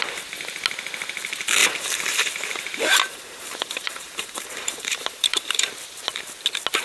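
Dry grass, twigs and brush crackling and rustling as someone pushes through them on foot, with many sharp snaps and clicks. A quick run of clicks comes near the end.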